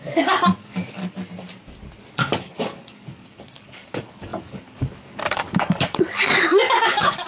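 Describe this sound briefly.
Scattered sharp clicks and snaps from Nerf foam-dart blasters being handled and fired.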